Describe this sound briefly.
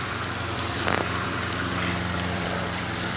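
Footsteps and rustling in dry leaf litter and chestnut burrs, with scattered sharp crackles, over a steady low mechanical hum in the background.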